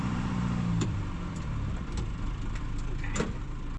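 John Deere loader tractor's diesel engine running steadily, then its revs falling away about a second in. A few sharp knocks sound over the engine.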